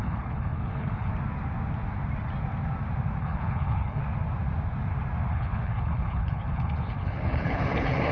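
Wind blowing on the microphone in open country: a steady, rumbling rush with no pitch to it, which grows louder and brighter about seven and a half seconds in.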